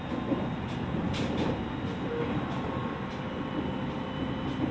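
Running noise heard inside the front motor car of a JR East 701 series electric train: a steady rumble of wheels and running gear on the track. Faint steady whines come and go, and there are a few faint clicks.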